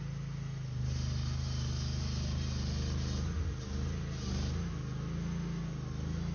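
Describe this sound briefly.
KRW232 Chinese mini skid steer's engine running under load as it digs and carries dirt, its note rising and dipping with the work, with a few brief louder noises.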